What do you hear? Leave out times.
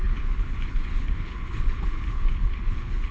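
Wind buffeting the microphone of a camera riding on a moving BMX bike, with tyre noise on the pavement throughout.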